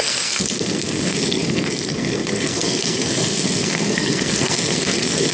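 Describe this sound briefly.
Slices of spam frying in an aluminium pan on a gas camping stove.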